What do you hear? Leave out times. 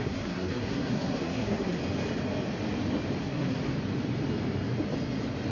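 Double-stack intermodal train's well cars rolling past a grade crossing, a steady loud rumble and clatter of wheels on rail.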